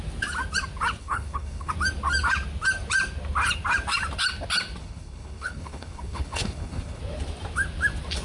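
Bắc Hà xù puppies yipping: a quick run of short, high yelps and squeals for about four seconds, then a couple more near the end, over a low steady hum. The puppies are hungry and waiting to be fed.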